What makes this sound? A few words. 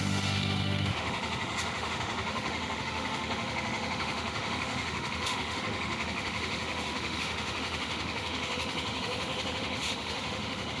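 boat engine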